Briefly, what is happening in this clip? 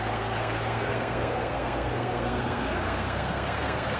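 Diesel engines of a procession of modern tractors, among them a John Deere and a New Holland, driving past one after another. The engine notes swell and bend in pitch as each tractor nears and passes.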